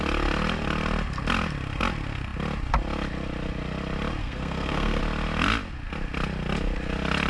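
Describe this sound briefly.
Yamaha dirt bike engine revving up and down as it is ridden over a rough dirt track, with repeated knocks and clatter from the bike over the bumpy ground.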